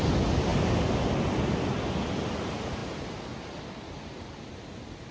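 Pacific surf breaking and washing up a sandy beach, a steady rush of noise that fades away after about two seconds.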